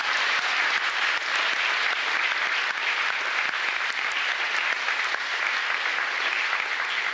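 Crowd applauding steadily, the clapping tapering off near the end.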